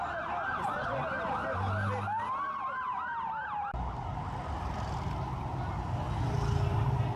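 Ambulance siren in a rapid yelp, about three sweeps a second, with a second siren's slower wail rising and falling over it about two seconds in. Both sirens cut off suddenly about halfway through, leaving steady street traffic noise.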